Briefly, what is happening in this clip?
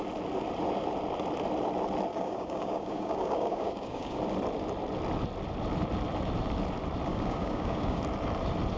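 Steady, loud rushing of wind over an on-board camera microphone, mixed with the rumble of a gravity speed trike's wheels rolling fast over rough asphalt.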